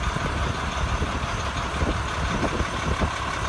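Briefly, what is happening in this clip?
The fire truck's diesel engine idling steadily, heard from underneath the truck.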